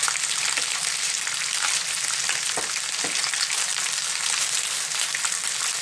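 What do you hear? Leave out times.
Bacon strips frying in a Lodge cast iron skillet: a steady sizzle with a constant scatter of small crackling pops.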